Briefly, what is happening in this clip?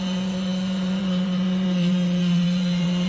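CNC knife cutting machine running while its knife head cuts through ceramic fibre blanket: a steady buzzing hum with a rasping edge.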